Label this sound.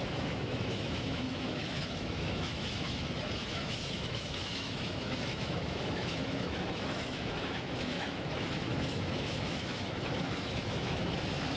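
train horn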